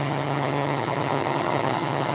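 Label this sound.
truck engine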